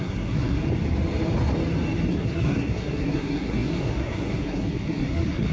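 Container freight train's wagons rolling past at speed: a steady rumble of steel wheels on rail with a low hum, and a few faint clacks as wheels cross rail joints.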